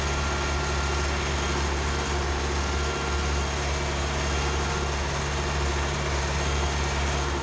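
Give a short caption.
Ursus C-360 tractor's four-cylinder diesel engine running steadily under load while pulling a field cultivator, heard from inside the cab.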